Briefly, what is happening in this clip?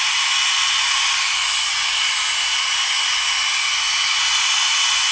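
Havells compact hair dryer running: a steady rush of blown air with a thin high whine from its fan.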